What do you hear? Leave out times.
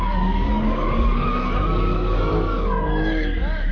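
Car tires squealing steadily as a car spins donuts, with the engine held at high revs under the squeal.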